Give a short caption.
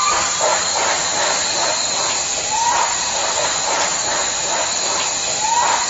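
Steady high insect chirring.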